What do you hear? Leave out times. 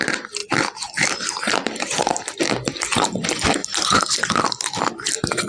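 Close-miked biting and chewing of a crumbly white food: a dense run of crunches and crackles.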